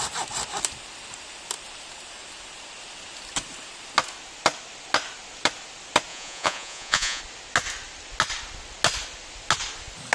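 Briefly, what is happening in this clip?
Wood being worked by hand.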